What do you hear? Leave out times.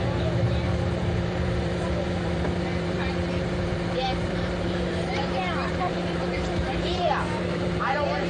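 A school bus's engine running with a steady drone, heard from inside the bus under continual indistinct chatter of passengers.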